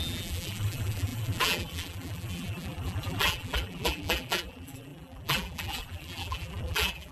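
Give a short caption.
Metal spatula scraping and clanking against a large iron wok as noodles are stir-fried and tossed, with light sizzling.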